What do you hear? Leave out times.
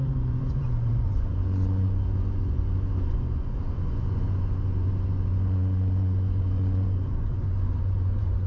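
Sports car engine heard on board during a mountain-road drive.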